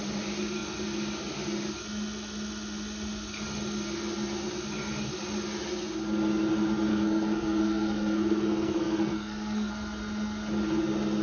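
Belt grinder running with a Damascus steel knife blade pressed to the belt: a steady motor hum under a loud grinding hiss as the blade's flats are ground clean. The grinding gets louder about halfway through, dips briefly, and cuts off suddenly at the very end.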